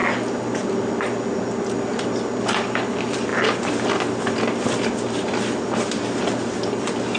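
Low steady hum of kitchen room tone, with scattered soft rustles and small clicks from hands being wiped on a cloth towel.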